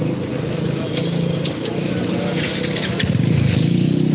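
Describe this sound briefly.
Outdoor street noise at a protest.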